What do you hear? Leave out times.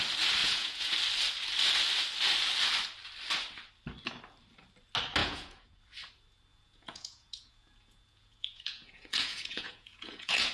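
Clear plastic wrap and thin protective film crinkling and crackling as they are pulled and peeled off a hard-shell suitcase.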